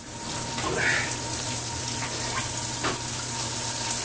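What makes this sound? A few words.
shower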